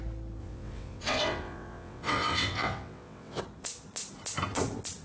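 Gas hob's spark igniter clicking as a burner is lit, about three sharp clicks a second for roughly two seconds. Before that, a few brief clatters.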